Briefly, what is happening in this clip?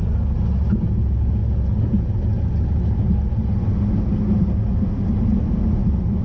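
Cessna 150's four-cylinder Continental O-200 engine and propeller running at low power as the plane rolls out after landing, heard from inside the cockpit as a steady low drone.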